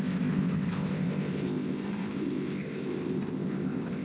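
Light single-engine airplane's piston engine and propeller running loud and steady as it passes low overhead.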